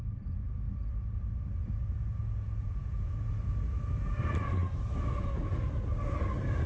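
A freight train led by three CSX diesel locomotives, running at speed and passing directly over the camera: a loud deep rumble throughout. A high, steady ringing tone rises over it from about half a second in, and sharp clicks come in the second half as the locomotives and the first ballast cars roll by.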